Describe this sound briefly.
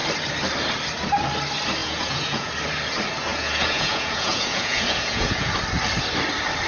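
Steam locomotive hissing steam and working away with a run of repeated exhaust beats, slowly growing fainter as it draws off down the line.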